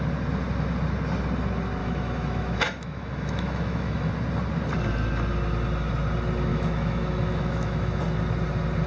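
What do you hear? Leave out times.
Diesel engine of a 2004 Hyundai Robex 200W-7 wheeled excavator running steadily, with a few sharp clunks and knocks here and there.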